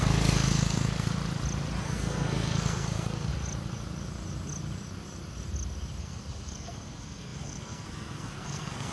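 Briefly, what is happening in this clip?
Road traffic passing: several vehicles swell and fade over a steady low rumble.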